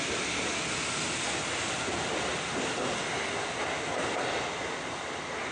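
Tokyo Metro 15000-series electric train pulling out, with steady running noise and wheels clacking over rail joints. The loudest is a pair of clacks about four seconds in, as the last car passes, and then the noise starts to fade.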